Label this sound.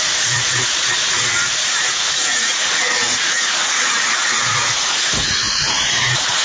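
air tool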